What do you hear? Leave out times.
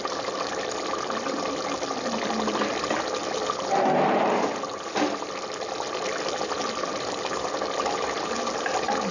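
Chickpea curry bubbling at a rolling boil in a large aluminium pot, a steady hiss of simmering liquid.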